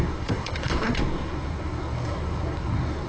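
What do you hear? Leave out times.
Steady low hum of a boat's outboard motor running.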